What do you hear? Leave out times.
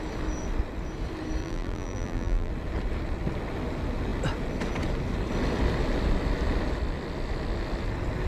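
Wind rushing over a cyclist's action camera during a road ride.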